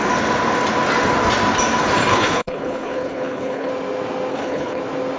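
Workshop machine noise: a large gear-cutting machine working a bevel gear runs with a dense mechanical clatter and a steady whine. About two and a half seconds in it cuts off abruptly and gives way to the steadier, lower hum of a heavy lathe turning a steel shaft.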